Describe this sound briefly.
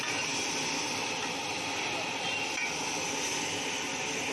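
Shredded cabbage and vegetables sizzling on a large flat griddle as they are stirred with a metal spatula. There are three sharp clinks of the spatula striking the griddle, the last the loudest.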